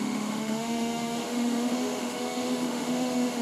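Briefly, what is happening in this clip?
Sears Gamefisher 1.2 hp two-stroke outboard motor running in a test barrel, its propeller churning the water.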